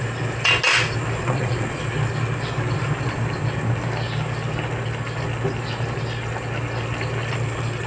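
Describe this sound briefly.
Kitchenware clinking a few times over a steady low hum.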